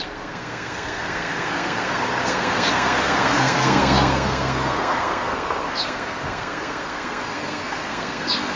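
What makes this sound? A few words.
birds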